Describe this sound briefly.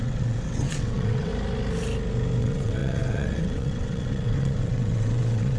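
Small 6-horsepower outboard motor running steadily, a constant low drone.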